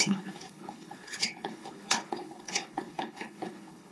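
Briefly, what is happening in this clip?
Screwdriver turning the screws of worm-drive hose clamps on a plastic water line over a barb fitting.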